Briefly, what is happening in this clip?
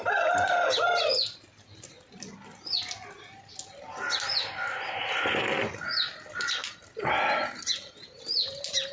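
Domestic chickens clucking and calling, with several longer calls, while small birds chirp again and again.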